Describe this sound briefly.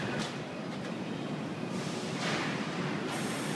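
Steady machinery noise from a car plant's sheet-metal production line, with short hisses and metallic clanks now and then.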